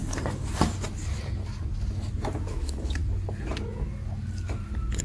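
Kittens scuffling and pawing on a tile floor and a fabric cover: scattered soft scratches, rustles and light taps over a steady low hum.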